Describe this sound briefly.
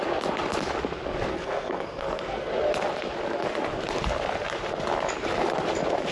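Footsteps crunching over a conifer forest floor of needles and dead twigs, with twigs snapping in sharp cracks and the rustle of clothing and gear as people walk.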